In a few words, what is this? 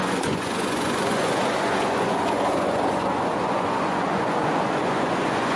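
vehicle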